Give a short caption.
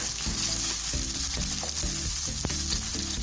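Sliced onions sizzling in hot oil in a nonstick wok, just added and starting to fry, while a wooden spoon stirs them. There are a few light knocks and scrapes of the spoon against the pan.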